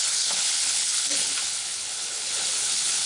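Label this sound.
frying food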